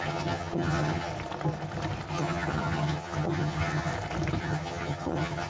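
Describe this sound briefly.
Thick tomato and eggplant sauce simmering in a pan, with a wooden spoon stirring and scraping through it and many small pops and knocks scattered throughout. The sauce has cooked down enough to nearly catch on the bottom.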